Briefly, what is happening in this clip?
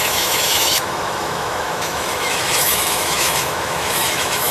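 Makartt nail dust collector fan running steadily, under an electric nail drill grinding acrylic off a nail.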